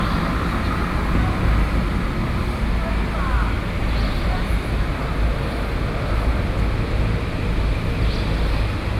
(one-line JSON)
{"title": "鹽埕區光明里, Kaoshiung City - The plaza at night", "date": "2014-05-13 20:57:00", "description": "The plaza at night, Traffic Sound, Birds singing", "latitude": "22.62", "longitude": "120.28", "altitude": "11", "timezone": "Asia/Taipei"}